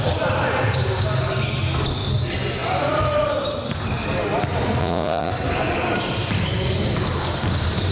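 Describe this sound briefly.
Basketball bouncing on a gym floor during play, with players' indistinct voices and calls ringing in a large hall.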